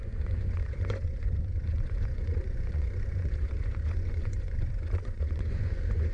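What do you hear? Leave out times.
Wind buffeting the microphone of a camera riding on a moving mountain bike, a heavy steady rumble, with frequent clicks and knocks from the bike rattling over rough ground.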